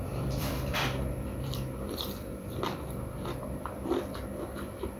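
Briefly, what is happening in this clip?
A person chewing and crunching a hand-eaten rice meal with raw vegetable lalap, close to the microphone: irregular sharp crunches and wet mouth clicks.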